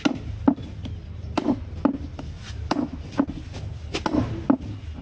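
A butcher's knife chopping goat leg meat on a wooden chopping block: a quick, irregular run of sharp knocks as the blade cuts through and strikes the wood.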